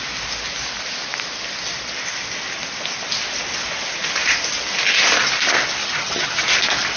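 Rain falling and pattering on wet ground and debris: a steady hiss with scattered drip ticks, turning to louder irregular crackles and clicks over the second half.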